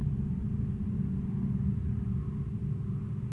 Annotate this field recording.
Recording of support cable for an electricity pylon during high winds with foliage rubbing against the cable